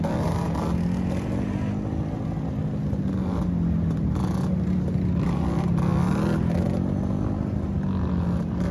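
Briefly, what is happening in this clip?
Yamaha Banshee quad's two-stroke twin engine running while the machine is held up in a wheelie.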